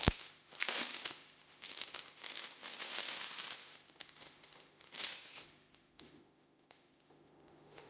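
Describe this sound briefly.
Plastic packaging being unwrapped: a courier mailer and a clear plastic garment bag crinkling and rustling in irregular bursts with short pauses between them.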